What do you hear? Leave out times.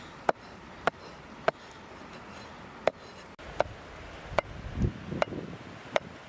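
Cleaver chopping cooked pig intestine on a round wooden chopping block.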